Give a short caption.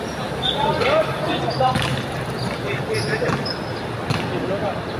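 Basketball bouncing and thudding on a hard outdoor court during a pickup game: irregular dribbles and knocks scattered throughout, with players' voices calling out now and then.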